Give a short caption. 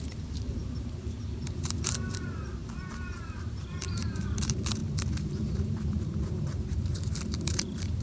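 European rabbits chewing komatsuna leaves and stalks close by: crisp crunching clicks in irregular quick clusters over a steady low rumble.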